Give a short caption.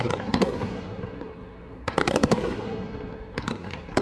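Hercules Category 3 metal-cage combination Roman candle barrage firing a rapid run of shots into the air.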